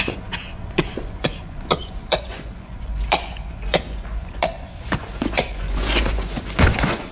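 A man in a coughing fit: a long run of short, harsh coughs at irregular intervals.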